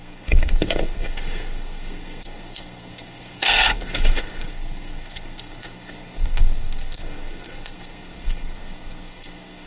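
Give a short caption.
Small Lego pieces being handled and snapped together by hand: light plastic clicks and rattles throughout.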